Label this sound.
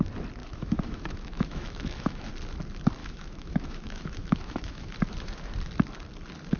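footsteps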